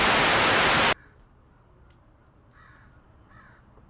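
Loud TV-static white-noise hiss for about the first second, cutting off abruptly. It is followed by a much quieter stretch with a few faint short calls.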